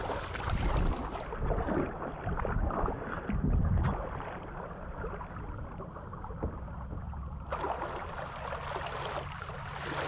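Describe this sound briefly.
Kayak paddle strokes dipping and splashing in calm water.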